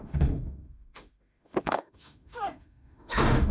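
Interior door being slammed: a run of thuds and knocks, the loudest a sharp bang about one and a half seconds in, with another loud burst near the end.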